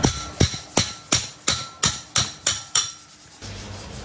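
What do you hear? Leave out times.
Hammer blows on a metal punch held against the steel flywheel hub nut of a Kubota RT140 single-cylinder diesel, to work the nut loose.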